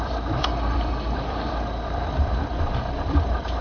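Paper booklets being handled on a table: a sharp click about half a second in, then a few soft low knocks, over a steady low hum.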